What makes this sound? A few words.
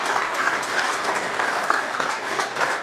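applause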